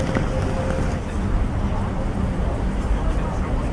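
Steady city street noise, mostly a low rumble, with faint voices of passers-by.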